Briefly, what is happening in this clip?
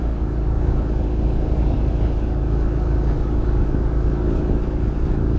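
Honda NC750X motorcycle's parallel-twin engine running at a steady cruise, with heavy wind and road noise on the bike-mounted microphone. There is no change in pitch.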